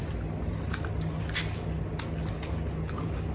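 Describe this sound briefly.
Crisp pani puri shells being cracked open with fingers, dipped in spiced water and eaten: scattered small crackles and clicks with light dripping of liquid, over a steady low hum.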